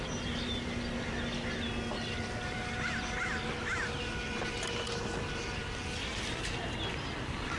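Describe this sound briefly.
Birds calling in repeated bursts of quick notes, several times over, against a steady outdoor background with a faint hum that slowly falls in pitch.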